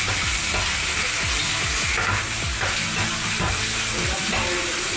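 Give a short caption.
Food sizzling as it fries in a hot pan, with a utensil stirring and now and then clicking and scraping against the pan.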